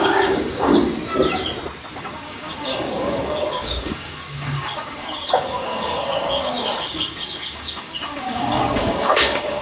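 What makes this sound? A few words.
chicken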